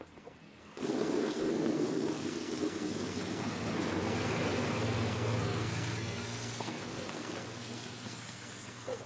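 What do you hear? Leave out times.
Tap water gushing onto a painted carpet dance prop as it is rinsed and scrubbed by hand.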